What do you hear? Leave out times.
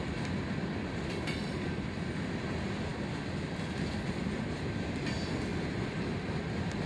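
Freight train rolling by: a steady rumble of wheels on rail.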